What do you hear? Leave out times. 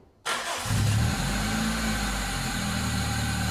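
Toyota Corolla AE112 four-cylinder engine starting on the first turn of the key after a gearbox and clutch replacement.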